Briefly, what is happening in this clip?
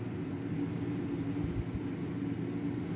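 Steady low drone of a metal planer running.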